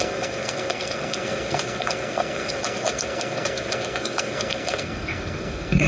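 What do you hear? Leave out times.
Metal fork clinking and scraping against a ceramic bowl while eating, over a run of small crackly clicks from chewing.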